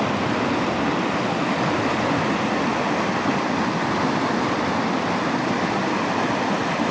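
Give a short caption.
Steady rush of a river flowing over rocks, an even hiss of moving water.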